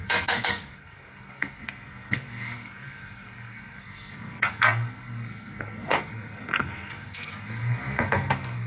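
Metal spoon clinking and tapping against a stainless steel pot as ground turmeric is spooned in: a quick triple tap about half a second in, then scattered single clinks and another quick run of taps near the end, one of them ringing.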